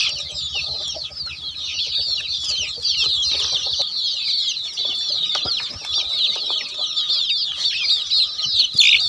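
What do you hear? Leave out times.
A large flock of young country chickens peeping constantly, many high chirps overlapping into one chatter. A few short sharp knocks stand out.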